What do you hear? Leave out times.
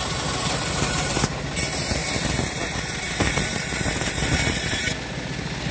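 Small engine running steadily, with abrupt shifts in level a few times.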